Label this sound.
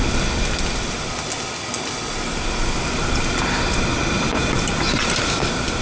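liquid pouring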